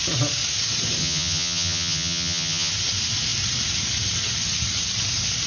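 Decent Espresso DE1XXL espresso machine's steam wand blowing a steady hiss of dry steam, set to its driest setting: 170 °C at the slowest water flow, 0.4 ml per second.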